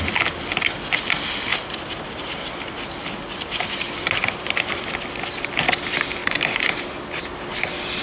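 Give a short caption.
Scattered light clicks, taps and scrapes of gloved hands and small tools working on the plastic and metal parts of a Stihl chainsaw, which is being taken apart to reseat its throttle cable.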